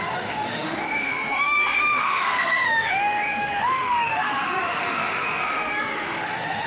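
Ferris wheel riders shrieking and whooping together: many high voices overlap, rising and falling in pitch, over a steady hubbub of crowd noise. The shrieks are thickest in the first half.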